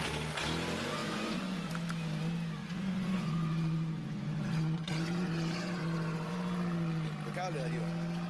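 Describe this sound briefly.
1998 Suzuki Vitara's 1.6-litre four-cylinder engine working under load as it crawls up a muddy rut, its note rising and falling with the throttle.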